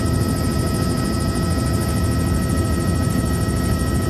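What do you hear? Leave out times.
Helicopter in cruising flight heard from inside the cabin: a loud, steady drone of rotor and engine with several constant high whining tones over it.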